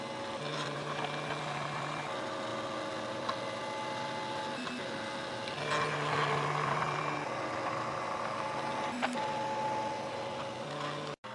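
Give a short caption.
An FDM 3D printer at work.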